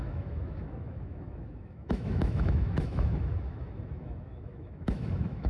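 Aerial firework shells bursting with sharp bangs: a group of three about one and a half seconds in and another three near the end, with a low rumble of echoing reports in between.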